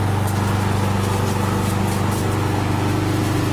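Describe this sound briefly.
Gas walk-behind rotary lawn mower's small engine running steadily.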